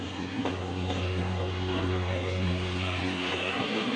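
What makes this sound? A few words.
train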